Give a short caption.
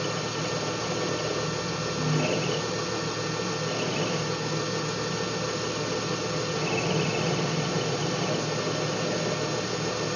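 Small CNC lathe running through a threading cut on a pull stud.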